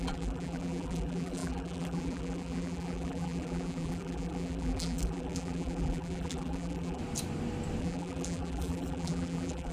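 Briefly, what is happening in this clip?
Crab being eaten by hand: scattered sharp clicks and cracks as the shell and legs are broken and picked apart, over a steady background hum.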